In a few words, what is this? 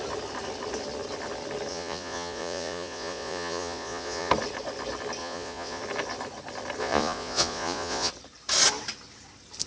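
room noise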